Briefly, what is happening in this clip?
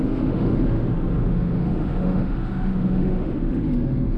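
Suzuki Swift Sport ZC31S's 1.6-litre four-cylinder engine, fitted with an aftermarket sport rear exhaust box and an open air filter, heard from inside the cabin while driven hard on track. The revs climb and drop again and again through gear changes and corners, over tyre and wind noise.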